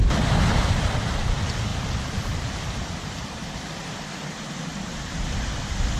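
Sea surf washing in over shore rocks, with wind buffeting the microphone in a low rumble. The wash eases a little midway, then builds again.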